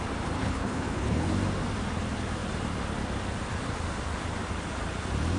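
Steady city traffic noise, with a low rumble swelling twice and a brief sharp click a little before the end.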